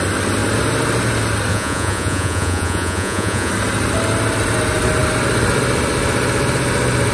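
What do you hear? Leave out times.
BMW X5 E70 4.8i's V8 engine idling steadily with the air conditioning compressor running, during an R-134a refrigerant charge.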